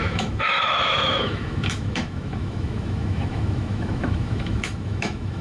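A short breathy rush about half a second in, then a few light clicks and taps of a hand on a Vitamix blender's jar and control panel, over a low steady hum. The blender motor is not running.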